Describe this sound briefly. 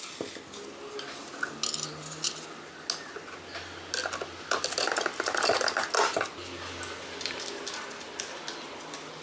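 Clicks, knocks and rattles of gloved hands handling wires and small parts inside a metal electrical control panel box.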